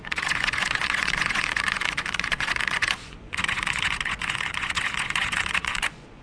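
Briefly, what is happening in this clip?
Akko PC75B Plus mechanical keyboard with Akko CS Jelly Black linear switches and PBT double-shot ASA-profile keycaps, typed on fast in dense runs of keystrokes.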